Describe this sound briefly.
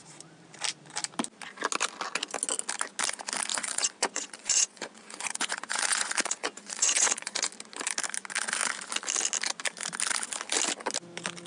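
Clear plastic storage containers handled and set down, with dry hamster treats rattling inside and push-button lids clicking and tapping into place. A series of short clicks, taps and rattles.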